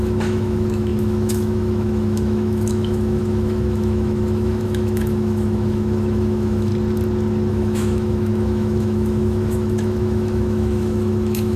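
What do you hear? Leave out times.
Steady appliance hum, two steady tones over a low drone, unchanging throughout, with scattered faint clicks and smacks of someone eating rice by hand.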